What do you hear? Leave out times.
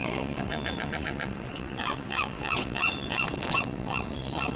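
Gulls calling: scattered short squealing cries.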